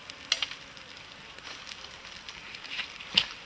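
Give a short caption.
Open wood fire crackling as meat roasts over it.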